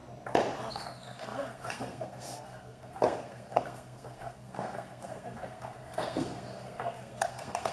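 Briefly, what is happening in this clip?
Ping-pong ball clicking off paddles and the table in irregular rally strokes.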